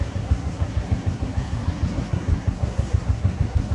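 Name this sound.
diesel engine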